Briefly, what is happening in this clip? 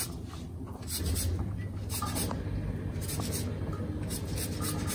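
Lime being zested on a handheld rasp grater.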